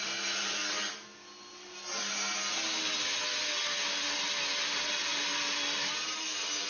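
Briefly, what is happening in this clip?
Dremel rotary tool with a cut-off disc running at high speed and cutting thin sheet steel: a steady high whine under a harsh grinding hiss while the disc bites.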